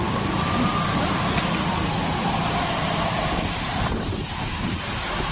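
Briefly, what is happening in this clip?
Road traffic noise on a wet street: steady rumble of city bus engines approaching, with tyre hiss.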